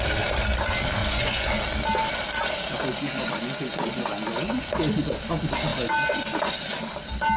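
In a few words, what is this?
cooking pot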